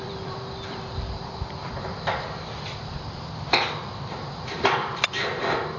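Metal-on-metal clanks as a wrench works a gate hinge's carriage bolt on a steel pipe post: a few sharp knocks, about two, four and five seconds in. The struck steel pipe rings with a steady tone that dies away about two seconds in.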